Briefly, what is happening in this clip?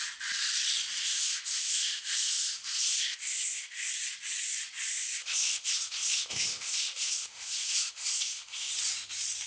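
Sandpaper rubbed by hand over the steel blade of a bardiche axe head, in rhythmic back-and-forth strokes.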